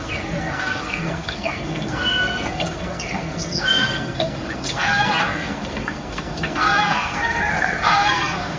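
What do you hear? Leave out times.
Live chickens clucking and calling.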